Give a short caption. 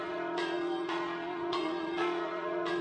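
The three largest bells of a five-bell ring in E-flat are swung electrically and struck by synchronised falling clappers, ringing a rapid overlapping peal over a steady hum.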